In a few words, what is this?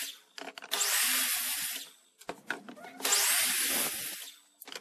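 power tool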